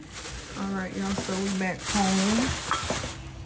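A woman's voice speaking briefly, over plastic shopping bag rustling and crinkling, with a sharp click about two and a half seconds in.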